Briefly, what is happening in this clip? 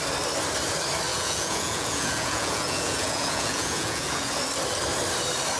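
Several 1/32-scale slot cars racing on a plastic track: their small electric motors whine, the pitch rising and falling as the drivers throttle on and off, over steady noise of the cars running in the slots.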